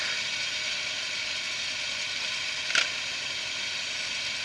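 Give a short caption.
Steady hissing noise of a large group of motorcycles idling together.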